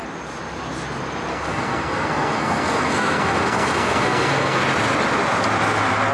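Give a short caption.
A road vehicle passing close by in traffic.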